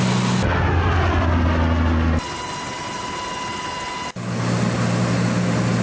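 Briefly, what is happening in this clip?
Aircraft engine and propeller noise in short spliced clips.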